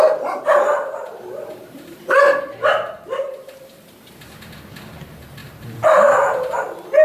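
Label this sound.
dog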